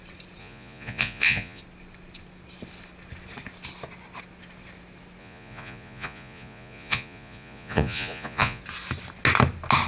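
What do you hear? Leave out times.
Plastic tool-housing parts being fitted by hand, with light clicks and knocks.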